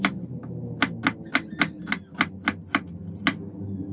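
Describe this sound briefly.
Chef's knife chopping a red onion on a wooden cutting board.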